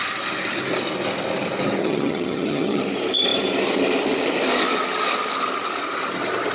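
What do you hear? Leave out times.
Thomas & Friends motorized Kenji toy bullet train running along plastic track, its small battery-powered motor whirring steadily.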